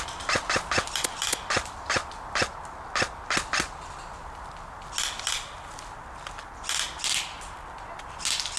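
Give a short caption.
ASG Scorpion Evo airsoft electric gun firing quick single shots.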